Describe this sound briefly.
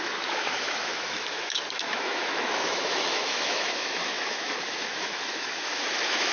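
Sea waves washing over shoreline rocks, a steady rushing wash.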